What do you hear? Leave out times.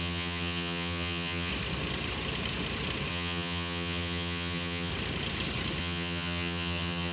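Diesel engine of a JCB NXT crawler excavator running steadily as the machine digs.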